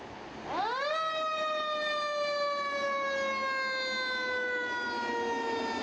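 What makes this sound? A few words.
siren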